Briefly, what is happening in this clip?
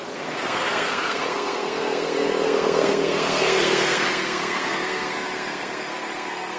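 A motor vehicle driving past.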